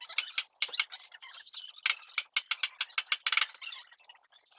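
Hand tools clicking in short runs of quick, light clicks while a car's front fender is worked on, with a dense burst of clicks about three and a half seconds in. A short bird chirp sounds about one and a half seconds in and again at the end.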